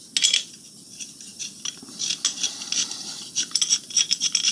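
Small steel parts of a bench-grinder tool rest clinking and clicking as they are handled and bolted together: one sharp metal clink about half a second in, then a quick run of light metallic clicks and rattles near the end.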